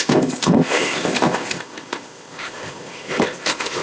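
Cardboard box and packaging being handled: several short, sharp knocks and scrapes, with two quick taps close together about three and a half seconds in.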